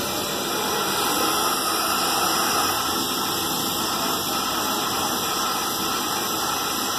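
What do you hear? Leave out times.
Gas welding torch and its air feed running with a steady rushing hiss.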